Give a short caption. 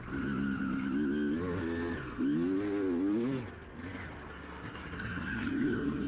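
Honda CR250R's 250 cc two-stroke single-cylinder engine, heard from on the bike as it is ridden, revving up and falling back again over and over.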